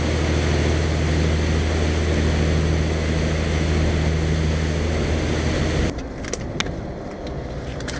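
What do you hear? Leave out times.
Charter fishing boat under way: its engine drones steadily with a low hum over the rush of the churning wake.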